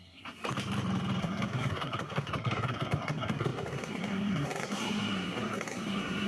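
Yamaha RX-King's single-cylinder two-stroke engine starting up about half a second in and running steadily, its pitch rising and falling a few times in the second half as the throttle is blipped. It is being run to test the freshly refitted and bled two-stroke oil pump line.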